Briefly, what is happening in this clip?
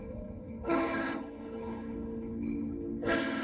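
Diesel locomotive's air horn blowing for a grade crossing in separate chords.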